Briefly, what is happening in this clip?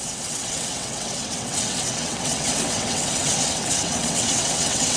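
Saucepan of strawberries in water on a high gas flame, coming to a boil: a steady bubbling hiss that grows a little louder.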